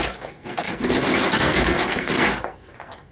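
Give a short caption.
Plastic packaging crinkling and rustling as it is handled, in two stretches.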